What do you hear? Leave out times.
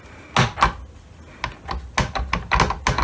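Scattered light plastic clicks and taps from stamping tools being handled: a clear acrylic stamp plate and ink pad on the Stamparatus stamping platform.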